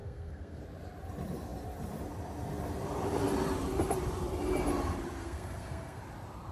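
A vehicle passing by over a steady low rumble, building to its loudest about three and a half to four and a half seconds in and then fading away.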